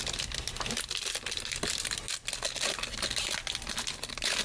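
Foil wrapper of a trading card pack crinkling and crackling in the hands as it is opened and crumpled, with a louder burst of crinkles near the end.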